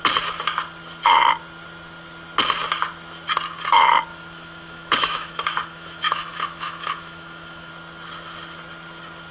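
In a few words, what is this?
parrot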